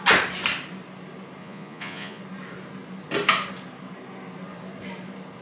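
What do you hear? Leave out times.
Kitchen handling clatter: a blender jar being fitted to its base and tins of tomatoes knocked and set down on a worktop. It comes as scattered separate knocks and clinks over a steady low hum.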